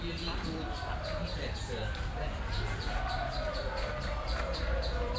cologne, stadtgarten, biergarten - koeln, stadtgarten, biergarten, public viewing
stadtgarten biergarten, nachmittags - public viewing zur em 2008
projekt klang raum garten - soundmap stadtgarten
rsetaurantbetrieb, biergarten